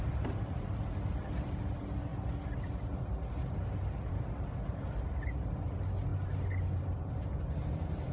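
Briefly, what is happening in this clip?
Steady road drone of a car driving on a snowy highway, heard from inside the cabin: engine and tyre noise, low and even. A few faint, short high chirps sound now and then.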